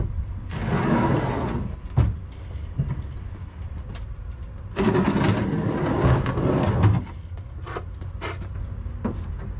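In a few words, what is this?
roof tiles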